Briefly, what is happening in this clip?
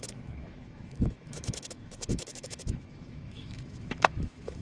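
Handling noise as small fishing-lure parts are picked up and worked by hand on a tabletop: a scatter of soft knocks and taps, with two short stretches of scratchy rustling, over a low steady background hum.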